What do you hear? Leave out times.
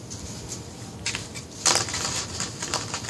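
Dry, crisp dog treats rustling and clicking as they are handled and set onto a plate, in two short spells.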